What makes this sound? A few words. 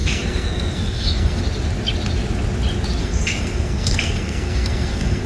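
bird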